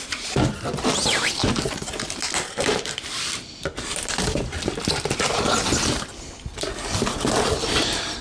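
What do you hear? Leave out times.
Cardboard shipping box being cut and pulled open with a knife: the blade slices through packing tape and the flaps scrape and rustle, with a few sharp knocks of the box being handled.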